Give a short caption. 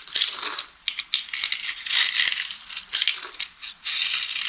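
A utility knife blade scraping and cutting into bars of dry soap: crisp crunching and crackling in repeated strokes as flakes and crumbs break off, with brief pauses between strokes and now and then a sharp snap.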